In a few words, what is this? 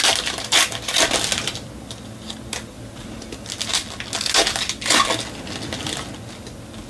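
card pack wrapper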